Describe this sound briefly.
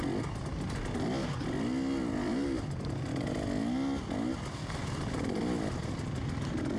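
Two-stroke KTM dirt bike engine at race pace, heard from the rider's helmet. The pitch climbs and falls over and over as the rider works the throttle and shifts.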